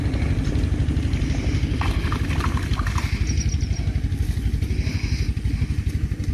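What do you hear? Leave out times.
A steady low motor drone, with a few faint clicks.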